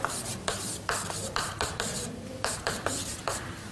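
Chalk writing on a chalkboard: about a dozen short, irregular taps and scratches as letters are written.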